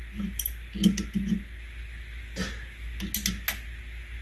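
Small adjustable wrench working small nuts and bolts on the mill's motor mounting plate: a few sharp metal clicks, two about half a second in and two more near the end, with softer knocks from the part being handled in between.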